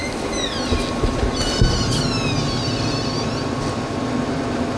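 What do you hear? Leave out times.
Shop's glass front door squeaking on its hinges as it is pushed open and swings shut, with a click as it is opened and a sharp thump as it closes.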